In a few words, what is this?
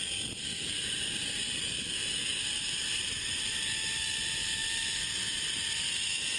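zipline trolley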